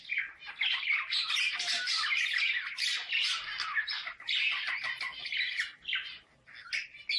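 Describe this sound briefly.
Budgerigars chattering and warbling nonstop, with sharp squawks and chirps mixed in and a couple of brief pauses. This is the breeding-condition chatter of budgies, the kind of sound played to pet pairs to bring them into breeding mood.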